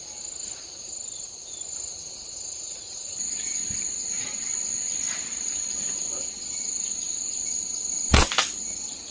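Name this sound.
slingshot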